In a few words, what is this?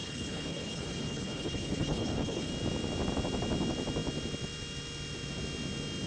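RC helicopter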